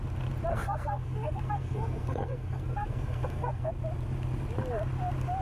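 Yamaha R1's inline-four motorcycle engine idling steadily at a standstill, a low even rumble. Faint, muffled bits of voice and laughter come and go over it.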